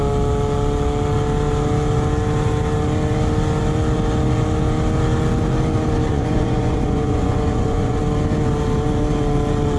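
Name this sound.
buggy engine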